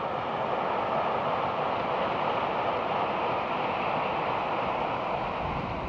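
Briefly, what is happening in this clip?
Tokaido Shinkansen bullet train passing at speed over the steel truss bridge across the Fuji River.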